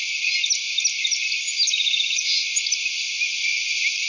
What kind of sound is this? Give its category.
Soundscapes > Nature